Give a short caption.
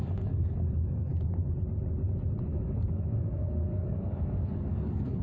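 A car driving along a road: a steady low rumble.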